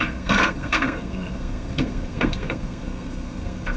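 Irregular knocks and clicks of plastic buckets and a bucket lid being handled and set down, about eight in all, the loudest about half a second in.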